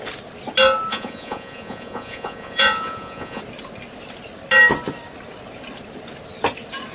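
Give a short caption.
Kitchen utensil work.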